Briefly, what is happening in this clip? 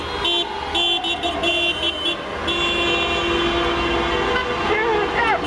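Many vehicle horns honking over and over in a slow-moving convoy.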